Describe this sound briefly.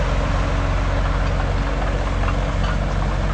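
Diesel engine of a tracked hydraulic excavator running steadily while it digs, with short metallic knocks and clanks over the engine.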